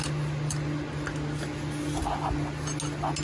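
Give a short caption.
Scattered light metallic clicks and clinks of a combination wrench being fitted onto the nut at the transmission shift shaft, over a steady low hum.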